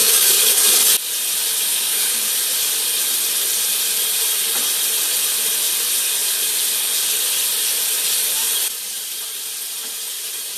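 Steady, even hiss of running water, dropping abruptly in level about one and a half seconds in and again near the end.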